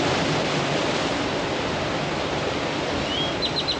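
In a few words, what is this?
ocean waves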